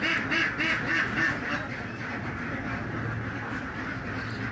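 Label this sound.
voice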